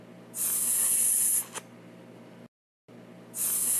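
A loud hiss, like a spray, lasting about a second and cut off by a short click, heard twice with a moment of silence between. It stands for a spider's web shooting out.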